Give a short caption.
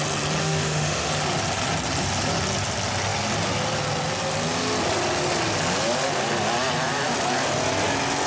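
Several compact demolition derby cars' engines running and revving together, their pitches rising and falling as the cars manoeuvre and ram one another, over a steady haze of noise.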